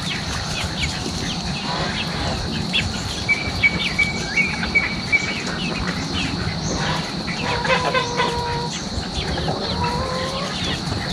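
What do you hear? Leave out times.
A flock of chickens clucking softly and calling now and then, faint throughout.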